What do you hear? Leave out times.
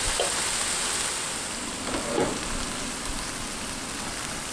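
Chicken pieces and bacon-wrapped sausages faintly sizzling on a raclette grill's hot plate.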